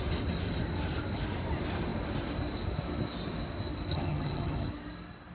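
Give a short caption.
Passenger trains moving through stations: an MBTA commuter train's steady rumble with a thin high whine.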